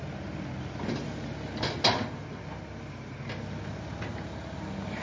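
Excavator diesel engine running steadily, with a single sharp clank about two seconds in.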